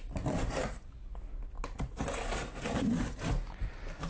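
A large cardboard shipping box being dragged across a desk and handled: two stretches of scraping with sharp knocks and taps between them.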